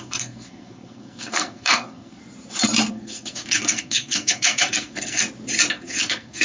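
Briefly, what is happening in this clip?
Irregular metallic clinks and knocks as steel bicycle frame parts and tools are handled and knocked together during disassembly.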